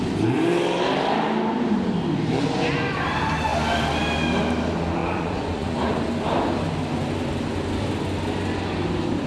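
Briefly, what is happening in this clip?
Dodge Charger muscle cars rumbling and revving as they drive off one after another inside a concrete parking garage.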